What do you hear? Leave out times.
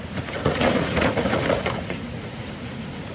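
Steady outdoor hiss with a few sharp single clicks and three short bouts of knocking and rustling from manual work.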